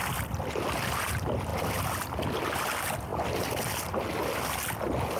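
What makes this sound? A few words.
boots in water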